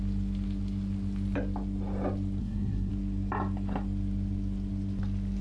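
Sisig sizzling on a cast-iron sizzling plate, a faint steady hiss over a constant low hum, with short clattering sounds about one and a half seconds in and again about three and a half seconds in as the plate is handled.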